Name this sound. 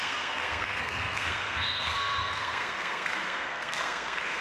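crowd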